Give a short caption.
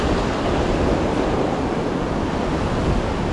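Ocean surf breaking and washing over the rocks of a reef shoreline in a steady, continuous rush, with wind noise on the microphone.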